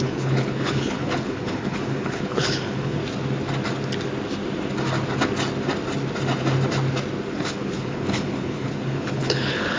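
Marker pen writing on paper: faint scratchy strokes and small taps of the tip as figures are written, over a faint steady low hum.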